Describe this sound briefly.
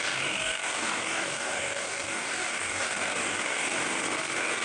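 Small cheap DC motor spinning an off-centre mass, running steadily and shaking the drawing robot so that its felt-tip pen legs chatter over the paper.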